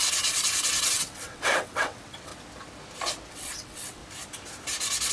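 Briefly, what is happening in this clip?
Sanding stick rubbed back and forth in quick, even strokes over the plastic fuselage of a 1:72 scale model kit, smoothing it down.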